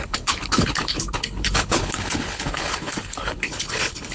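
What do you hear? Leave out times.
Close-miked chewing of meat with the mouth open: a dense run of quick wet clicks, smacks and crackles, irregular and unbroken.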